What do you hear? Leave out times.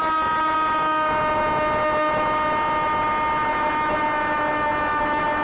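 Sonicmodell AR Wing's electric motor and propeller, heard from the onboard camera in flight.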